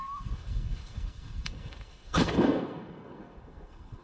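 A single shotgun shot about two seconds in, a sharp crack with a long echoing tail, fired at a woodcock. A lighter click comes shortly before it.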